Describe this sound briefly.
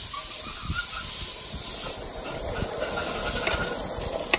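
Small 1-inch-scale live steam locomotive hissing steam as the train starts off. Wheels rumble and knock over the rails, growing louder as it picks up speed.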